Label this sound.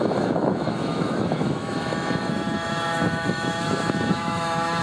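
model aircraft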